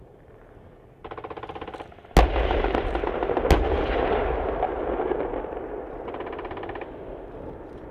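M1A2 Abrams tanks firing from a distance: a rapid machine-gun burst, then two heavy blasts from the 120 mm main guns about a second and a half apart, followed by a long rolling rumble. Two more short machine-gun bursts come near the end.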